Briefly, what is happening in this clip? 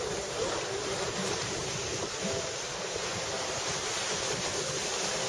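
Sea waves washing in over a rocky shore, a steady surging wash, with wind buffeting the microphone.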